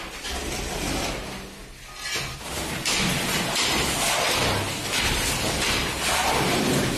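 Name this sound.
hoe scraping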